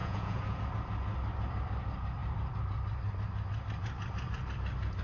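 Ford Tremor pickup's engine idling steadily.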